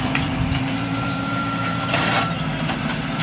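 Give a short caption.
Diesel engine of a JCB backhoe loader running steadily, a low even hum, with rustling and scraping noise over it.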